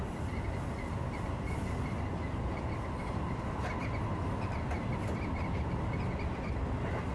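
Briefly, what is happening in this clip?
Electric commuter train running along the line, heard from inside its front cab: a steady rumble of wheels on rail.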